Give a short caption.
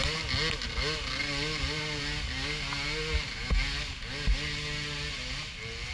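Dirt bike engines revving and easing off in uneven surges as riders climb a muddy trail, with a steadier low engine note underneath.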